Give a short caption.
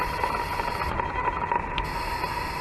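Ultrasonic probe running in a glass of water: a steady mid-pitched tone over hiss.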